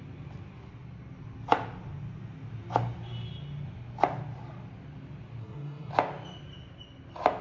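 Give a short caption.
Large kitchen knife cutting raw potato into sticks on a plastic cutting board.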